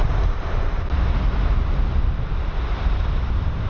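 A jet airliner's engines roaring and slowly fading, over heavy wind rumble on the microphone.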